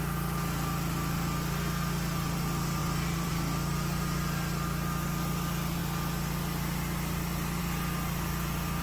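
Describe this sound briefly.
Lawn mower engine running steadily at a constant speed, with no change in pitch or level throughout.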